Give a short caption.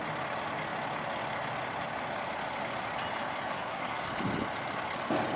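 A 2007 Sterling LT9500 dump truck's Caterpillar C11 diesel engine runs steadily while the dump body is lowered.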